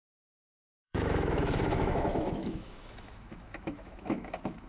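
Honda HRX217 push mower's engine running, cutting in suddenly about a second in and then dying away over the next two seconds, followed by scattered light clicks and knocks.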